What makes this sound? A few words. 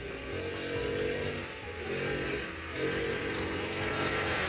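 motorcycle engine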